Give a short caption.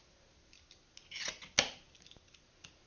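Y-shaped vegetable peeler scraping strips of tough skin off a butternut squash: about a dozen short, uneven scraping strokes with pauses between them.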